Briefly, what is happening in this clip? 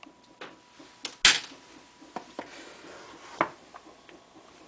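A rice paddle knocking against a wooden sushi tub and scraping through sushi rice as the rice is turned: a scatter of sharp clacks.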